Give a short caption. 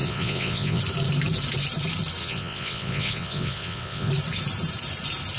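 Tap water running steadily into a sink while a plant's bare roots are rinsed under the stream.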